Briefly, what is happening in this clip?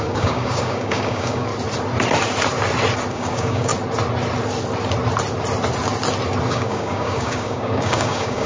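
Paper seed packets rustling and being handled, with light clicks and taps on a plastic seed-starting tray.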